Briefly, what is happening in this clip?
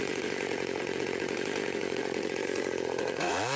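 Stihl 031 two-stroke chainsaw cutting into a sweet gum tree, running steadily at one pitch, with its revs briefly rising and falling several times.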